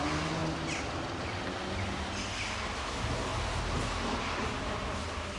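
A car engine running as it passes on the street, over a steady low rumble of traffic.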